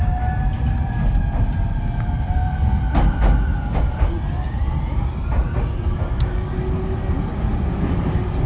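Interior running noise of a JR East E231-series EMU motor car, with the whine of its original, unrenewed VVVF traction inverter: several thin tones glide, one falling while others rise, over a heavy low rumble of wheels on rail. A few sharp clicks from the track come through, one loud one about six seconds in.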